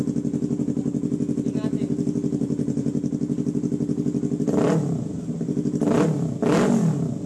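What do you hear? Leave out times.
Yamaha R3's parallel-twin engine with a short replica Yoshimura Alpha slip-on exhaust, idling steadily.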